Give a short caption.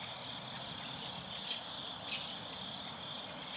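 Steady, high-pitched insect chorus trilling without a break, with faint short ticks scattered through it.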